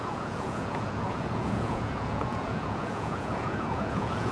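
Emergency-vehicle siren in a fast yelp, its pitch sweeping down and up several times a second, clearest in the second half, over a steady low rumble.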